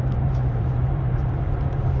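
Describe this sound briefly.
Chevy Colorado pickup's engine and road noise heard inside the cab while cruising at highway speed towing a car on a trailer, the engine holding about 2,300 rpm under the load.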